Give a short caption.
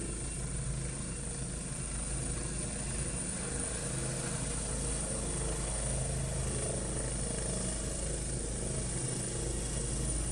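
Eurocopter EC135 medical helicopter running on the ground with its rotor turning: a steady high turbine whine over a low rotor rumble.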